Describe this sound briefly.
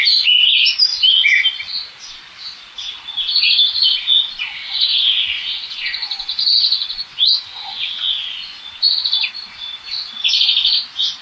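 Songbirds singing: an unbroken string of short chirps and warbled phrases.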